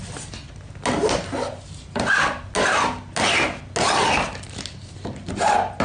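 A flat card rubbed firmly over transfer paper laid on a vinyl lettering sticker, burnishing the letters onto the transfer paper before the backing is peeled: a series of about seven dry scraping strokes of uneven length.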